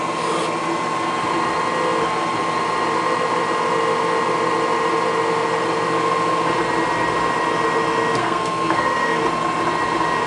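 Milling machine spindle running with a drill bit cutting holes in a metal plate, a steady machine whine throughout.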